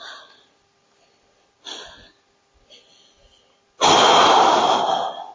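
A person breathing hard from exertion: a few short, faint breaths, then one long, loud sigh about three and a half seconds in.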